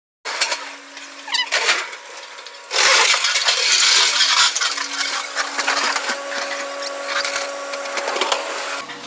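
After about a second of silence, an electric pallet jack moving over a concrete warehouse floor: a steady motor hum with rattling and clattering, loudest for a couple of seconds about three seconds in.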